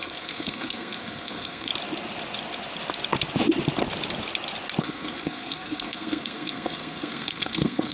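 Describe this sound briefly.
Underwater sound on a shallow reef, picked up by the camera.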